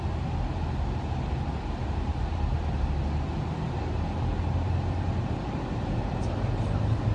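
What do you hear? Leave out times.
Steady low road and engine noise inside a car's cabin while it is driven along a highway.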